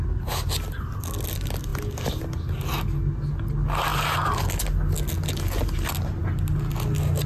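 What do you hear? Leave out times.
Bagged and boarded comic books being flipped through in a box: the plastic sleeves crinkle and the backing boards scrape, with many irregular short clicks. A steady low hum runs underneath.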